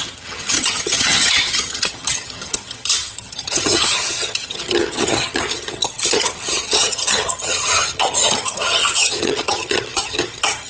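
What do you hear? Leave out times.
Thin sheets of clear ice being bitten and chewed: rapid, irregular sharp cracks and crunches as the ice snaps between the teeth.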